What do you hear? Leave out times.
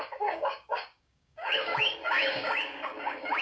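Recorded pet sounds from a children's sound book's small speaker, one clip after another: a run of rapid calls.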